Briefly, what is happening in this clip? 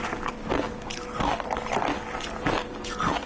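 Close-miked crunching and chewing of frozen matcha shaved ice, a dense, uneven run of crisp crunches.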